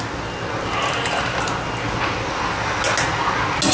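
Metal kitchen utensils clinking against a cooking pot: two light clicks about three seconds in, then a louder clatter near the end, over a low steady hum.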